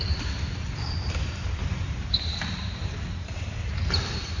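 Athletic shoes squeaking on a wooden gym floor: four short, high squeaks spread through the moment, with a few light knocks of sticks and ball over a low hall rumble.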